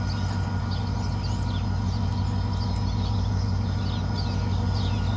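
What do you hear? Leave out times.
Diesel locomotives hauling a coal train as they approach: a steady low engine drone that grows steadily louder.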